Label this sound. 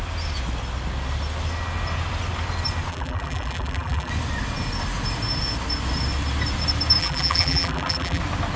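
diesel engine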